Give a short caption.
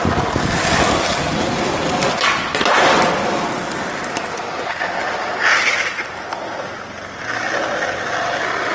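Skateboard wheels rolling on asphalt, with a few sharp clacks of the board on the pavement.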